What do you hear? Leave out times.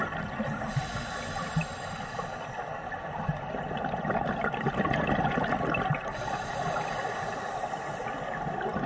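Scuba diver's regulator breathing heard underwater.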